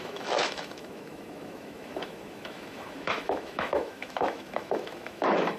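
Footsteps on a hard floor: a quick run of sharp steps past the middle, with a brief scuffing noise about half a second in and another near the end, over the steady hiss of an old film soundtrack.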